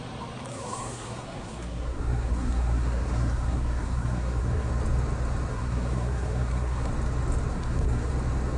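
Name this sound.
vehicle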